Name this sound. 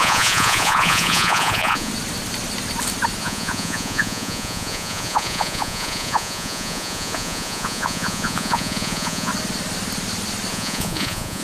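chicken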